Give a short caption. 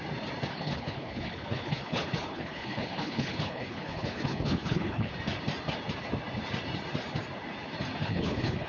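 Freight train of loaded oil tank wagons passing at close range: a steady rumble of the wagons, with wheels clicking and clacking over the rail joints in repeated groups. A faint steady high whine runs underneath.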